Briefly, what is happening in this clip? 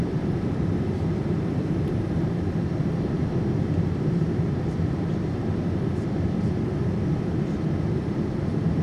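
Steady cabin noise of a Boeing 787-9 on approach, heard from a window seat over the wing: a constant low rumble of airflow and its Rolls-Royce Trent 1000 engines.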